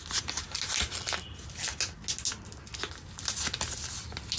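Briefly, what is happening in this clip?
Foil-lined chocolate-bar wrapper being peeled and torn open by hand, crinkling and tearing in many short, irregular crackles throughout.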